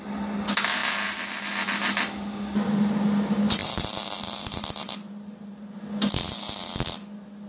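Grizzly drill press running with a steady hum, its bit cutting into steel angle iron in three loud, noisy spells of one to two seconds each.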